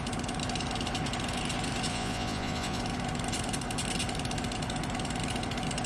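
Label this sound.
diesel locomotive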